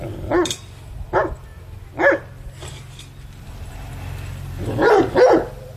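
Leonberger dogs barking in play: three single barks about a second apart, then two louder barks in quick succession near the end.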